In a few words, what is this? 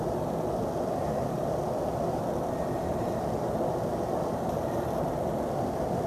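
background noise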